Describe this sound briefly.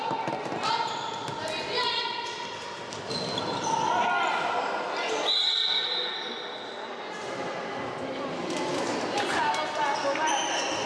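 A handball bouncing on a wooden gym floor during youth handball play, with repeated thuds under continuous shouting from children and spectators. All of it echoes in a large sports hall.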